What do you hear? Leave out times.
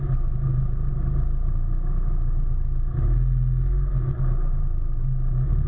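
A vehicle engine running steadily at low speed, with a constant low rumble and an even hum.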